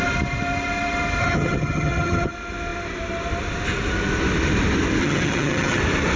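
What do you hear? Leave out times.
CFL Class 2200 double-deck electric multiple unit running past along the platform.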